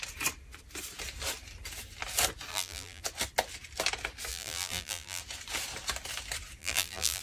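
Paper dollar bills being handled and counted out by hand: faint, irregular rustles and flicks of paper.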